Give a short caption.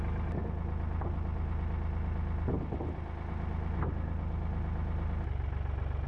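Tractor engine running while it carries a load of lumber on its loader forks, its speed changing a few times.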